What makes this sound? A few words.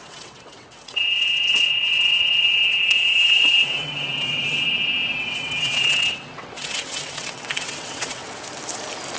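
reverse buzzer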